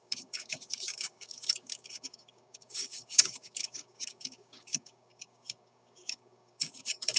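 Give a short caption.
Long-nose pliers and a new capacitor's wire leads clicking and scraping against the metal parts of a vacuum-tube radio chassis, in irregular small clicks and short scratches, over a steady low hum.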